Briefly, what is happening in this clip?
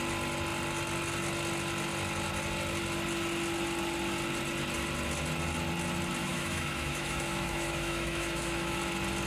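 Clarke Shhhh low-noise air compressor running: a steady, even hum from its motor and pump with one strong tone.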